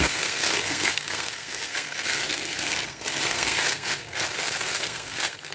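Dry vermicelli being crushed by hand inside its plastic packet: the wrapper crinkles while the thin noodles break into small pieces, with irregular crackles.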